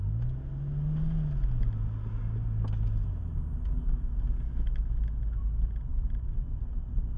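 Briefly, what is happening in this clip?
A car's engine and road rumble heard from inside the cabin through a dashcam microphone.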